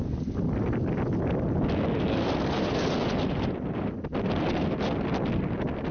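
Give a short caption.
Wind buffeting the microphone outdoors: a loud, uneven rumbling rush of noise with no steady engine or machine tone.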